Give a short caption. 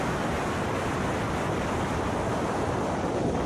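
Steady rush of wind and road noise buffeting the microphone of a car driven at speed on track, with the engine faint underneath.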